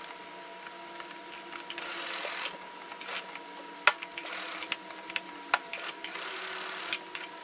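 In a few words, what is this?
sewing machine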